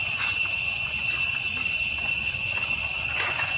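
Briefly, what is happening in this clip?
Steady, high-pitched insect drone holding one pitch without a break, over a low rumble, with a few faint ticks.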